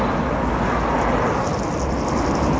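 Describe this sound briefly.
Steady outdoor city noise: a low rumble of traffic mixed with wind on the microphone.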